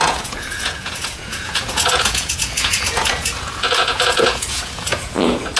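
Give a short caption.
A run of quick, irregular rattling clicks that grows louder and busier.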